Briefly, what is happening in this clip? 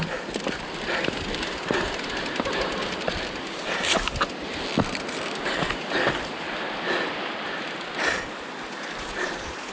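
Mountain bike rolling over rocky dirt singletrack: a steady rush of knobby tyres on dirt and rock, broken by frequent sharp clicks and knocks as the bike rattles over rocks and bumps.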